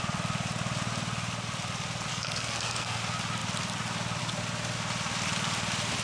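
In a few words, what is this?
engine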